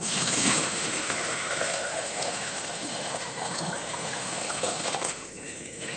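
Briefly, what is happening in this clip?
Whey poured from a pot into a plastic colander in a sink: a steady splash of running liquid.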